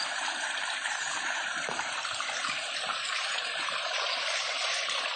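Irrigation water running steadily to the jackfruit trees: a continuous trickling flow, with one short click about two seconds in.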